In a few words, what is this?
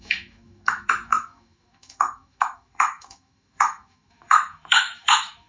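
parrot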